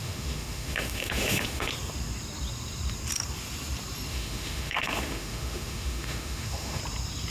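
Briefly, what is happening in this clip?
Scattered sharp knocks and clicks at irregular intervals, over a steady high-pitched insect drone.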